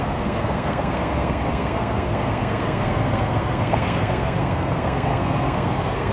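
Fishing boat's engine running steadily as it motors slowly past, a continuous low drone that grows a little louder about three seconds in.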